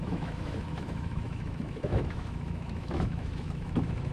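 Wind rumbling on the microphone over choppy water slapping against a fishing boat's hull, with a few short knocks or splashes about two, three and four seconds in.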